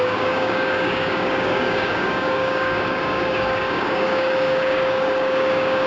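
Canister vacuum cleaner just switched on, its motor whine rising in the first moment to a constant pitch. It then runs steadily, with a loud rush of air through the hose.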